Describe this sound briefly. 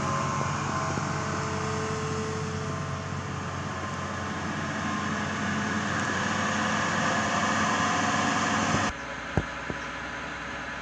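Hitachi amphibious excavator's diesel engine running steadily.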